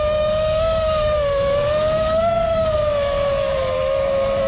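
FPV quadcopter's brushless motors whining steadily in flight, the pitch wavering slightly up and down with the throttle, over a low rumble of wind on the onboard microphone.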